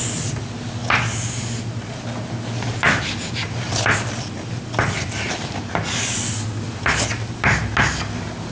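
Chalk on a chalkboard: short scraping strokes as lines and letters are drawn, with about ten sharp taps of the chalk striking the board.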